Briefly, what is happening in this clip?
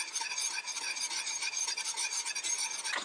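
A metal spoon stirring soy sauce and vinegar in a glass bowl, scraping quickly and continuously against the glass, which rings faintly.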